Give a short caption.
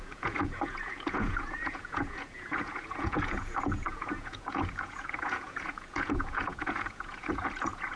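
Choppy water slapping and splashing against a plastic sit-on-top kayak hull.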